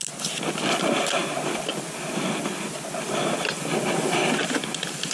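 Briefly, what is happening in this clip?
Handling noise from gear on a kayak: a clear plastic zip bag crinkling and small plastic items being rummaged.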